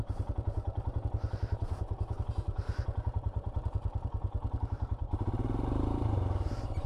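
Motorcycle engine running at low revs with a steady pulsing beat as the bike crawls over a rough, rocky dirt track. The engine note rises briefly about five seconds in.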